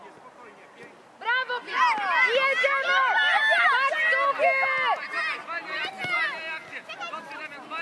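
Many high-pitched children's voices shouting and cheering at once during a youth football match, loudest and densest from about one to five seconds in.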